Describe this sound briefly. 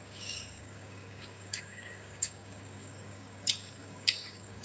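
Close-miked eating sounds of a person eating rice by hand.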